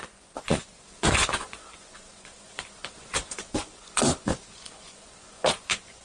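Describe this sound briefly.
Scattered soft scratches and taps on a cardboard box as a cat inside it swats through the holes at a furry toy dragged across the top. The sounds come in short clusters a few times, with quiet between.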